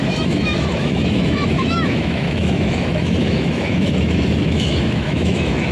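Steady low engine rumble of the flower-decorated float vehicle as it moves slowly along, with a crowd's voices mixed in.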